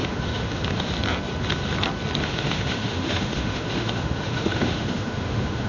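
Reformed gym chalk block crushed in the hand: two sharp snaps as it breaks at the start, then a run of dry crunching and crumbling that dies down about four and a half seconds in.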